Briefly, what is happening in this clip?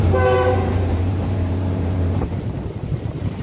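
Passenger train running, the carriage rumbling and rattling with wheels clacking over the rail joints.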